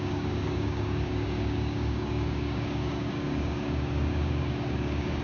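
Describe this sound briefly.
Diesel engine of a tow-behind wood chipper running steadily at a constant speed.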